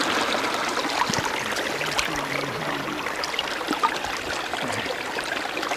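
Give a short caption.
River water lapping and washing gently at a shallow, stony shore, a steady soft wash with a few faint clicks.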